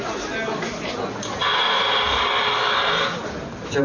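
Audience chatter in a theatre. Then a loud, steady, buzzing tone from the sound system starts suddenly about one and a half seconds in and cuts off abruptly under two seconds later.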